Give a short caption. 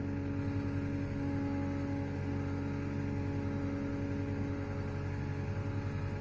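Caterpillar CW34 pneumatic-tyred roller's diesel engine running steadily as the machine travels, heard from inside the cab.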